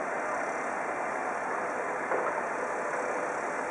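Steady distant engine noise from idling fire engines, with a faint knock about two seconds in.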